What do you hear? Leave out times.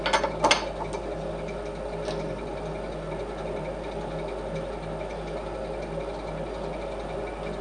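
Milling machine spindle running with a steady motor whine while a small spot drill cuts a metal part.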